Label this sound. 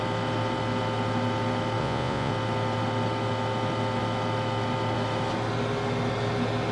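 tractor engine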